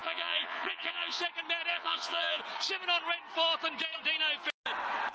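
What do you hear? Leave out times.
Fast, excited race-call commentary by a male voice.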